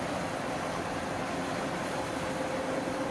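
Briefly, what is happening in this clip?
Tracked rice combine harvester running steadily as it cuts and threshes rice: a continuous engine drone with the machine's whirring threshing works.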